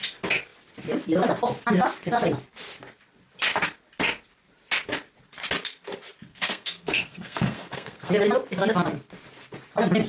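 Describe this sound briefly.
An automatic upholstery staple gun driving staples through fabric into a chair seat board: a run of sharp clicks and snaps.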